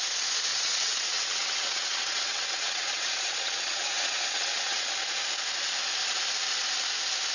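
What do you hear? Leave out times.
Swordfish steaks sizzling steadily on a hot non-stick plancha grill plate, a fine even hiss of frying as the already-cooked fish browns.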